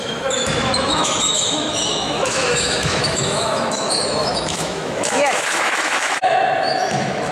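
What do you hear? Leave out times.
Basketball being dribbled on a wooden sports-hall floor during play, with players' shouts and calls ringing in the large hall.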